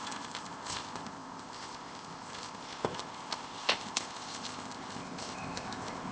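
Bamboo sushi mat being pressed and squeezed around a thin sushi roll: small clicks and creaks from the slats, the sharpest a little after two and a half seconds in and around three and a half seconds in, over a steady faint hiss.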